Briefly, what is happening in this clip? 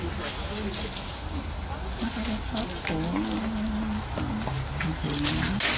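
Low voices talking in the background.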